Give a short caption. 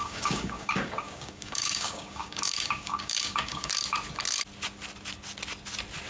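Steel motorcycle parts and hand tools clinking and knocking irregularly while a front wheel, axle and fork are taken apart by hand.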